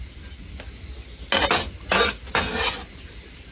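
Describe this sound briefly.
Bamboo shoots being chopped with a blade.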